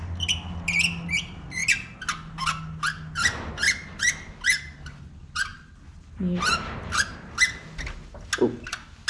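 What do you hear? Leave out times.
Ratchet wrench fitted with a 16 mm magnetic spark plug socket, clicking in quick runs of sharp clicks as a spark plug is loosened.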